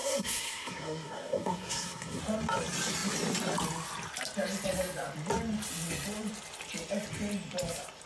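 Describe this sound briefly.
A spoon stirring soup in a metal pot: liquid sloshing, with scattered clicks of the spoon against the pot.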